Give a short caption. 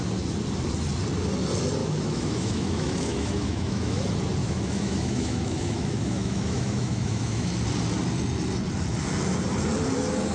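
Several demolition derby cars' engines running hard together, their pitch rising and falling as the drivers rev and back into one another, with occasional crunches of cars colliding.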